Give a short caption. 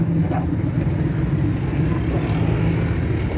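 Outdoor street noise dominated by a motor vehicle engine running steadily, a continuous low hum.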